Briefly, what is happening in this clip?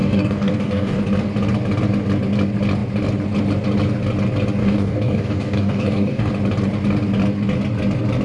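Small-block Ford stroked to 429 cubic inches, with Boss 429-style hemi heads and twin Dominator carburetors, idling at a steady speed through its exhaust. The engine is freshly built and not yet tuned beyond the dyno.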